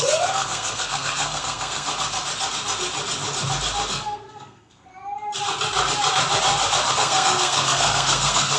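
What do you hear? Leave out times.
Radish being grated on a metal box grater.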